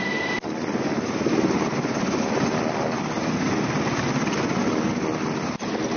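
Steady engine noise, with a high, steady whine that cuts off about half a second in, where the sound changes abruptly; it breaks again briefly about five and a half seconds in.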